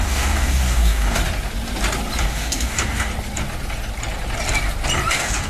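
Low, steady rumble of a light truck's engine as it crawls through deep mud, with irregular clicks and crackles over it.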